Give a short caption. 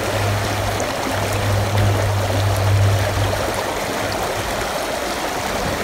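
Mountain creek running over rocks, a steady rushing hiss.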